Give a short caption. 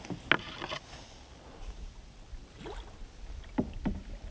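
Double-bladed kayak paddle dipping and pulling through calm water as a solo canoe is paddled.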